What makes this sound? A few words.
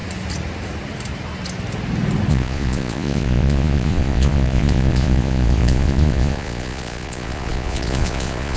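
traffic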